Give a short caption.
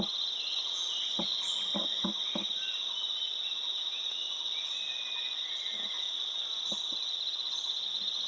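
Steady high-pitched drone of a forest insect chorus, with scattered faint clicks and ticks.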